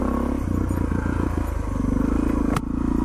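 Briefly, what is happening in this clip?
2015 Suzuki DR650SE's single-cylinder four-stroke engine running under way on a dirt trail, its note rising and falling with the throttle.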